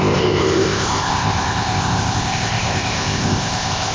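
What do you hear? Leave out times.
Massey Ferguson 360 tractor's three-cylinder diesel engine running steadily under load, pulling a heavily loaded trolley through soft sandy ground.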